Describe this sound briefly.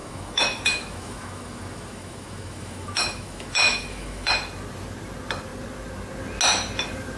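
A metal spoon clinking against a ceramic baking dish while spreading cream: about six sharp, ringing clinks at irregular intervals.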